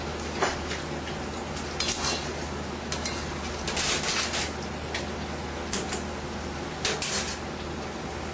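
Kitchen utensils clattering and scraping against a board or dish: several short, sharp knocks, busiest in the middle and again near the end, over a steady low hum.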